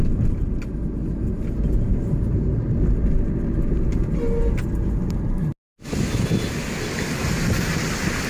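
A moving car heard from inside: a steady low rumble of engine and tyres on the road. It cuts out for a moment about five seconds in and comes back with more wind hiss.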